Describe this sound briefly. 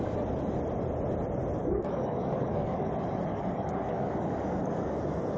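Steady roar of rushing water from river rapids.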